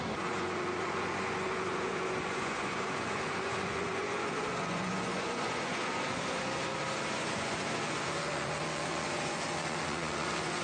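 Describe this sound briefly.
A boat's engine running under way, over a constant rush of water and wind.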